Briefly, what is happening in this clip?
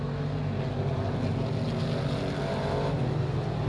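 A field of dirt-track stock cars racing, their engines running at full throttle as a pack.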